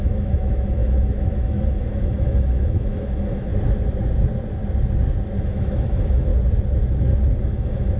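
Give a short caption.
Steady low rumble of a moving vehicle, with a hum that rises slowly in pitch throughout.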